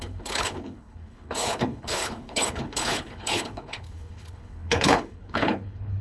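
Ratchet wrench clicking in a series of short strokes, about eight in all, with a pause after the middle, as it loosens a 12 mm hood hinge bolt.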